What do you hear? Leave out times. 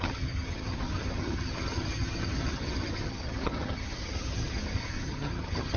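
Mountain bike riding down a dirt trail, heard from an on-board action camera: continuous wind buffeting on the microphone, with tyre noise and frequent rattles and knocks as the bike goes over bumps.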